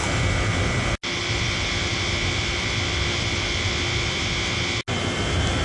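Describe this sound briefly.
A few light clicks and knocks of tongs and a steel thermos over a steady background hum.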